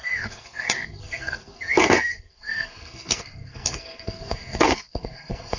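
A knife cutting prickly pear (nopal) pads from the cactus: a handful of sharp, crisp snaps about a second apart, the loudest about one and a half seconds in. Short bird chirps and a faint steady high tone run behind them.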